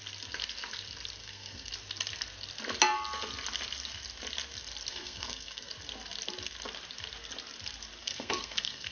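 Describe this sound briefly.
Beef pieces sizzling as they fry in a metal pot while a wooden spatula stirs them.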